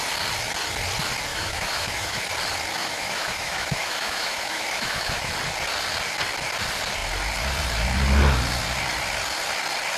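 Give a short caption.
Cordless Husqvarna hedge trimmer running steadily, cutting a hedge.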